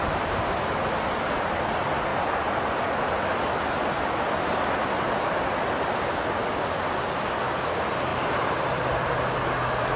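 Steady roar of freeway traffic below, constant in level; a faint low hum joins in about six and a half seconds in.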